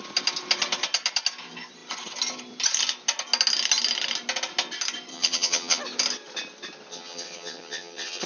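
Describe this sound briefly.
Hand hammer striking steel, knocking a pipe into line through an excavator bucket's pin bosses, in repeated clusters of quick metallic blows. A steady hum runs underneath.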